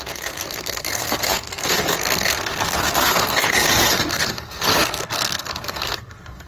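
Clear plastic poly bag crinkling and rustling as a hand pulls a folded outfit out of it, with a sharp crackle about four and a half seconds in; the crinkling dies down about five and a half seconds in.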